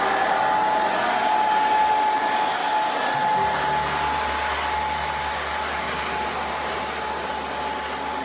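Lionel O-gauge model train running on three-rail track: the steady whir of the locomotive's electric motor and wheels rolling on the rails, with a deeper hum joining about three seconds in.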